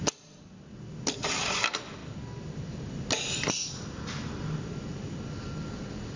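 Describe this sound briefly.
Pneumatic actuators of a Festo modular processing station working: sharp clacks as cylinders and valves switch, and short hisses of exhaust air, three of them, over a steady machine hum.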